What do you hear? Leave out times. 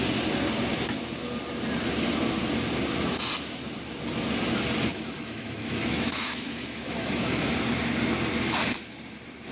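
Steady mechanical din of a metalworking shop, with light metallic clinks.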